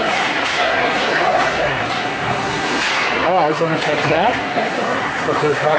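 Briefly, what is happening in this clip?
Ice hockey game sounds in a rink.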